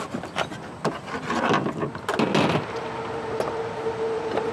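Hard plastic leaf-blower housing being pried apart from its engine by hand: a series of irregular clicks, knocks and scrapes of plastic parts, with a faint steady hum coming in about halfway.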